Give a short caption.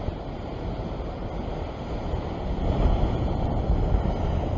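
Ocean surf surging and breaking into churning whitewater, with wind buffeting the microphone.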